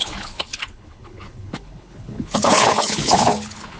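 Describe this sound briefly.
Car tyre rolling over and crushing small hard objects, a plastic toy sword and a pile of hard-candy lollipops, with sharp cracks and crunching. The sound changes abruptly several times, as separate crushes follow one another.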